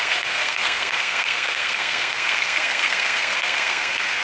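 Audience applauding. For the first second and a half a few sharp claps stand out in a steady rhythm, about three a second, and the applause dies down near the end.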